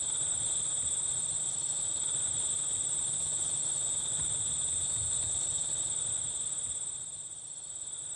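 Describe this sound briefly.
Insects chirring in a summer meadow.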